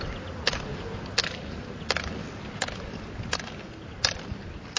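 Ski-pole tips striking asphalt in a steady rhythm, one sharp click about every 0.7 seconds, as a roller skier skates with poles, over the low rolling noise of the roller-ski wheels.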